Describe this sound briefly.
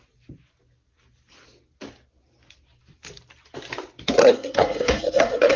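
Dice and small plastic game pieces clattering into a clear plastic jar as they are dropped in and stirred by hand, in a series of rattling bursts separated by short pauses.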